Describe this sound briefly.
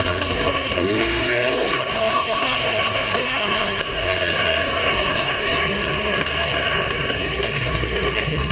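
Yamaha YZ125 single-cylinder two-stroke dirt bike engine running close up, its pitch rising and falling as the throttle is blipped.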